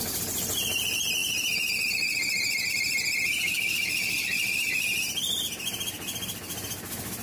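Powertrac ALT 4000 tractor's diesel engine running with its silencer outlet sealed by a lid and plastic, the trapped exhaust forcing out past the cover in a loud, high squealing whistle. The whistle starts about half a second in, sags in pitch and holds for several seconds, rises briefly, then drops back to a fainter whine.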